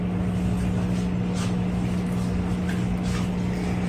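Steady low electrical hum with a few faint light taps and rustles: room tone with no clear event.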